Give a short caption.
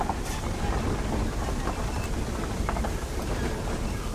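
A car driving along a rough road, heard from inside the cabin: a steady low rumble of engine and tyres, with wind buffeting the microphone.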